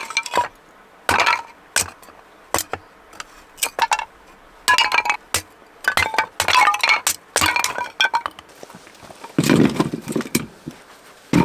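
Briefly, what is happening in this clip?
Thin wooden boards being chopped into kindling.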